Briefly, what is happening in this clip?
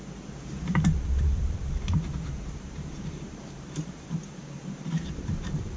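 Light, scattered clicks and taps of small metal parts as a bushing is fitted onto the throttle shaft and linkage of a Holley 4150 carburettor baseplate.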